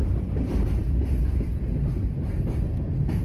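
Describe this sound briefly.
Freight train's covered hopper cars rolling past on the rails.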